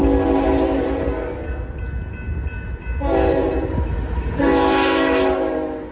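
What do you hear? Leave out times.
Train's multi-note air horn sounding three blasts, the first the longest.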